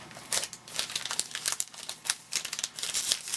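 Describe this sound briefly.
Trading-card pack wrapper being torn open and crinkled.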